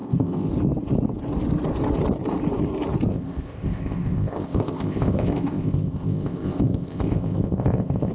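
Mountain bike riding fast down a dirt singletrack: wind buffeting the camera microphone over the rumble of tyres on dirt, with frequent small knocks and rattles from the bike over bumps.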